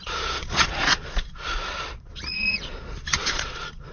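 A spade digging into field soil: a series of gritty scraping crunches about every half second, with one short high squeal near the middle.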